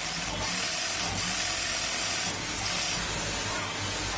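High-head (post-type) wig sewing machine running at speed, stitching hair wefts onto a wig cap, in runs of one to two seconds with brief pauses between them.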